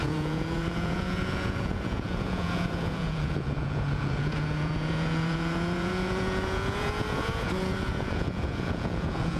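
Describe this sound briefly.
Motorcycle engine at road speed with steady wind rush. Several times its pitch drops and climbs again as the throttle is rolled off and back on through bends.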